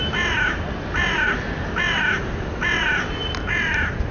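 A crow cawing in a steady series, about one short harsh caw a second, each falling slightly in pitch, stopping about four seconds in.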